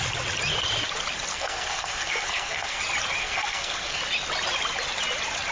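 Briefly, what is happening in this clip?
Pond water sloshing and trickling around a person wading through it.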